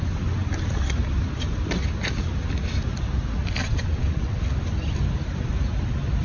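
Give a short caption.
Steady low outdoor rumble, like traffic or wind noise.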